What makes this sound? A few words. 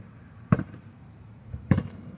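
basketball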